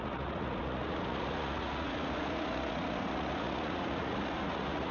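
Loud, steady running of a small gasoline go-kart engine heard up close from the kart itself as it rolls along the track. The engine note shifts slightly in pitch about halfway through.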